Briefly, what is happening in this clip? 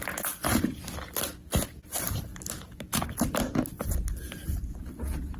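A blob of thick slime being squeezed, folded and poked by hand, making irregular sticky crackles and pops.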